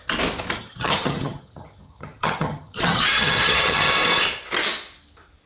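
Cordless drill-driver backing out the screws of an old deadbolt lock: a few short bursts and clicks, then the motor running steadily for about a second and a half near the middle, then one more short burst.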